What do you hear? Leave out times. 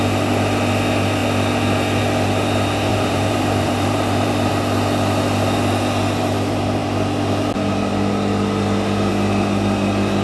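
Reverse-osmosis plant's electric RO pump running with a steady hum while it circulates chemical cleaning solution through the membrane, with the solution splashing from the return pipe into a foaming bucket.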